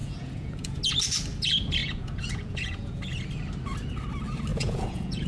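Budgerigars chirping. A quick run of loud, sharp chirps comes about half a second in, followed by softer, scattered chatter.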